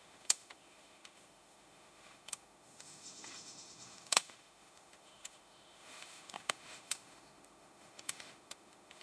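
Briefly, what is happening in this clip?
Thin dead twigs being snapped by hand, a series of sharp dry cracks.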